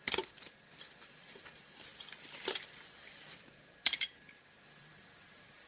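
Three short metallic clicks and clinks from the small steel lockpicking tools and brass lock plug being handled, the last, about four seconds in, the loudest.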